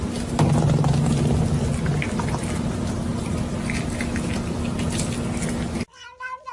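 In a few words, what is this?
cat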